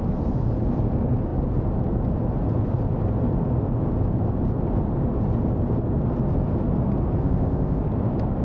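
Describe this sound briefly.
Steady low rumble of a Chevrolet Suburban driving at road speed, engine and tyre noise heard from inside the cab.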